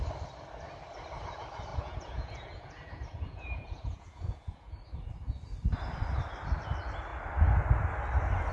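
Wind buffeting the microphone in gusts, stronger near the end, over the faint rumble of a rail vehicle fading as it moves away down the line.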